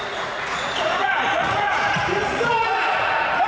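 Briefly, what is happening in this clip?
Indoor basketball game: a ball bouncing on the court amid players' voices and calls, carrying through a large gym hall.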